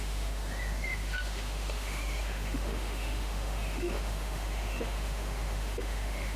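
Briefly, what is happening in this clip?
Small birds chirping in many short calls over a steady low background hum, with a few faint soft knocks.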